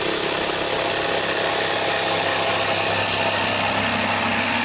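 Ryobi CJ-250 corded electric jigsaw running steadily, its blade sawing through 5.5 mm plywood as the automatic feed rig pushes the cut along.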